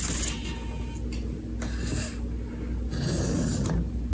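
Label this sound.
servo motor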